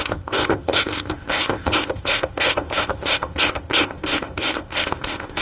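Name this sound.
ratchet wrench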